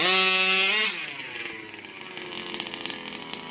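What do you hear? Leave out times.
Two-stroke gasoline engine of a large-scale RC buggy revving in repeated bursts of throttle. Its pitch sweeps up and falls back each time, settling to a lower buzz between bursts.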